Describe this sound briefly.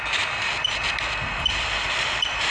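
Smartphone ghost-detector app playing a steady static hiss through the phone's speaker.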